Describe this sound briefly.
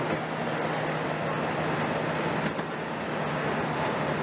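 Diesel engine of a long-front demolition excavator running steadily under load as the hydraulic arm works the steel hall frame, with a few faint knocks scattered through.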